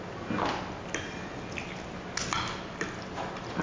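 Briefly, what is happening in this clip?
Spoon and fork clinking and scraping against a glass dish while lifting and stirring thick lomi noodles in broth, with wet noodle, broth and eating sounds.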